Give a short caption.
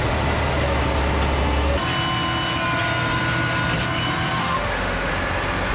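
Steady noise of heavy farm machinery running: a tractor pulling a grain cart alongside a combine harvesting corn.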